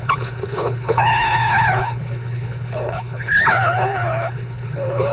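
Five-day-old Icelandic Sheepdog puppies whimpering: three high, wavering cries of about a second each, each falling in pitch at its end, the last starting near the end.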